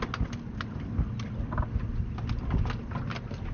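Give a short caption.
Small waves lapping against an aluminum boat hull, making irregular light knocks and clicks over a low, steady rumble.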